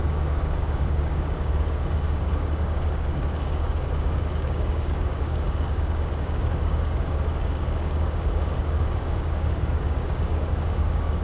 Sound effects > Objects / House appliances
Air Conditioner 03
I placed a single Rode M5 microphone, connected to a Zoom H4n multitrack recorder, near the output vents of an air conditioner in my home. I then let the AC unit run from start to finish, that being what is heard in this recording. Finally, I used Audacity to normalize the audio and prepare it for sharing.
air, audacity, chill, conditioner, flow, large, movement, rattling, rode-m5, zoom-h4n